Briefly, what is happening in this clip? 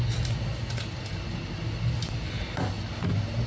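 Low steady hum under a few light clicks and ticks.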